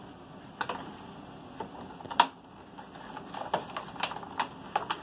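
Clear plastic blister packaging clicking and crackling as hands press toy figures back into it on its card backing: scattered clicks with one loud one about two and a half seconds in, then a quicker run of clicks from about four seconds.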